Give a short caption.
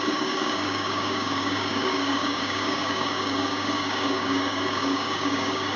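Electric coffee grinder grinding coffee beans.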